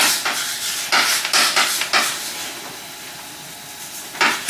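Chalk writing on a blackboard: a run of short, sharp scratches and taps as a word is written, then a quiet pause and one more stroke near the end.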